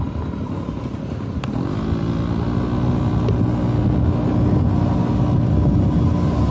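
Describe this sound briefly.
Motorcycle engine running while being ridden.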